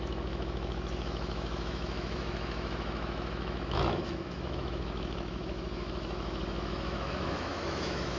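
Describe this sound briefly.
Aston Martin Vantage's twin-turbo V8 accelerating hard through the gears, its pitch climbing and dropping back at each upshift.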